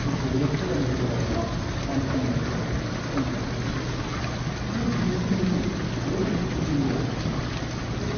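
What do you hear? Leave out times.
Water falling and splashing steadily into a koi pond, an even hiss without letup.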